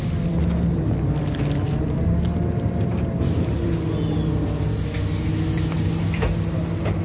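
NefAZ 5299 city bus driving, heard from inside the passenger cabin: a steady engine drone with a whine that rises and falls in pitch.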